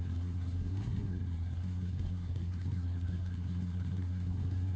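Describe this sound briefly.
1969 Dodge Charger R/T's V8 idling steadily with a deep, even rumble.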